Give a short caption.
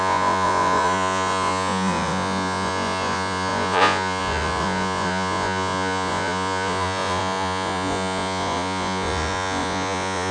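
Electric pet clippers fitted with a 2 mm blade running with a steady hum as they shave through a cat's thick, matted coat.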